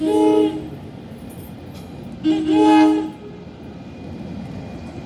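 NJ Transit Arrow III electric train sounding its horn for the grade crossing: two blasts of a multi-tone horn, a short one then a longer one, over the low rumble of the train.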